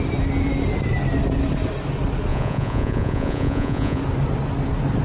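Side dump truck tipping a load of crushed concrete rubble into a hopper, a steady heavy rumble with a low engine drone that pulses on and off about once a second.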